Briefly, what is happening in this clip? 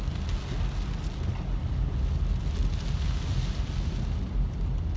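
A car driving on a rain-soaked road, heard from inside the cabin: a steady low rumble of engine and tyres on wet pavement.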